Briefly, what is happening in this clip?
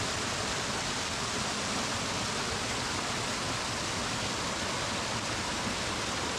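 Small mountain-stream waterfall pouring over boulders: a steady, loud rush and splash of falling water.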